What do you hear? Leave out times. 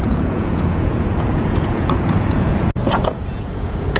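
Sharp clicks and knocks of refuelling: a car's fuel door being pushed open and a gas-pump nozzle being lifted and handled, over a steady low vehicle rumble.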